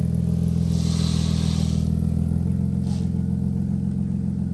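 Vehicle engine idling steadily at an even pitch, then cutting off suddenly at the end.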